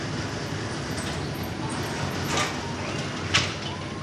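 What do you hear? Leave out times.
Machinery of a flatbread production line running steadily, a continuous mechanical rumble and rattle.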